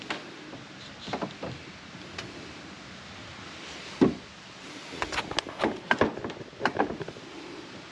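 Knocks and clicks of fishing rods being set into and adjusted in DIY rod holders on a folding kayak. There is one loud knock about three and a half seconds in, then a quick cluster of sharper clicks over the next few seconds.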